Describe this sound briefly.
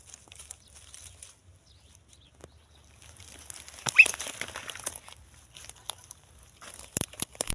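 Sparse rustling and crackling of dry twigs and grass as a dog noses about in them.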